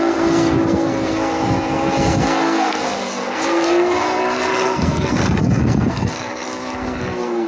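Engine of a .53-class RC 3D fun-fly model airplane buzzing in flight. Its pitch holds, dips for about a second a quarter of the way in, climbs back, then drops again near the end. Gusts of wind rumble on the microphone about four and a half to five and a half seconds in.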